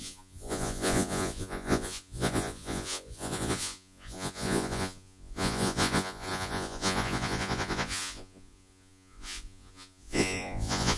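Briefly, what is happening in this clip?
Wooden pencil scratching across lined paper in handwriting, in irregular bursts of short strokes with brief pauses between words.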